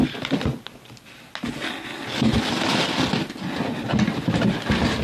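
Groceries being handled in a cardboard box: a few sharp knocks, then rustling and knocking as items are moved about and one is pulled out.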